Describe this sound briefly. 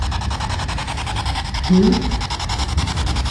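Spirit box sweeping through radio stations.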